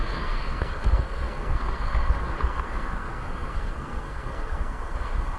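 Wind buffeting the microphone of a camera on a moving bicycle, in uneven low gusts, over a steady hiss of road and traffic noise.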